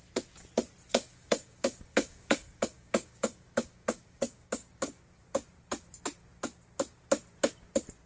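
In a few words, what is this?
stick beating stalk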